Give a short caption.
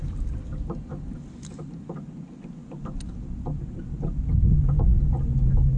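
Bass boat's electric trolling motor humming steadily.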